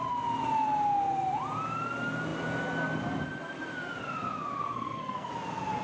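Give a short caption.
Fire engine's siren wailing: the pitch jumps up quickly, holds briefly.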